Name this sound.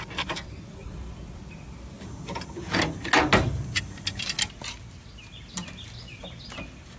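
ratchet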